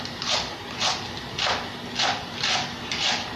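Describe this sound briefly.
Kitchen knife slicing through a head of cabbage onto a plastic cutting board.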